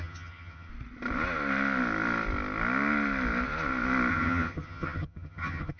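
Motocross bike engine revving up and down under load, heard from an onboard action camera, with a steady rush of wind on the microphone. About four and a half seconds in, the steady engine note breaks into a run of sharp knocks and scrapes as the bike goes down on the rocky ground.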